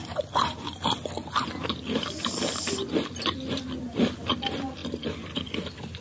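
Close-up chewing and crunching of crisp raw mango slices: irregular, crisp crunches and mouth sounds.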